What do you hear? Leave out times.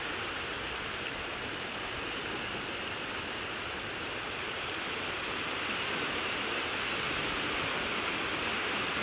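Shallow seawater washing and rippling over sand at the sea's edge, a steady watery rush with no breaks.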